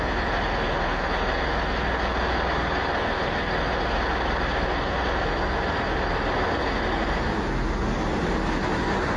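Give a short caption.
Passenger trains passing along the platform.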